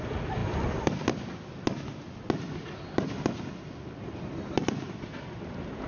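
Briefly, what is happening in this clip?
Aerial fireworks shells bursting: about ten sharp bangs at irregular intervals, some in quick pairs, over a steady background hiss.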